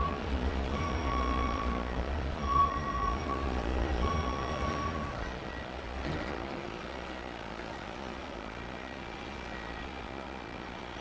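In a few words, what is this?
reversing alarm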